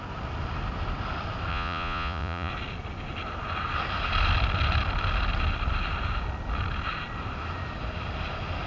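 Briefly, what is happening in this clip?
Airflow rushing past a camera on a paragliding harness in flight, with a low buffeting rumble.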